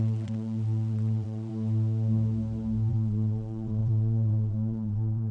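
Low, droning bass tone from a film score, with a stack of overtones, slowly swelling and ebbing; a deeper rumble joins it about halfway through, and it begins to fade right at the end.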